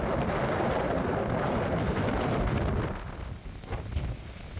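Gusty storm wind buffeting the microphone, a loud rumbling rush that eases about three seconds in.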